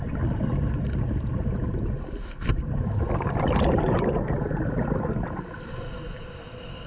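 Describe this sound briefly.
Underwater recording of a scuba diver breathing through a regulator.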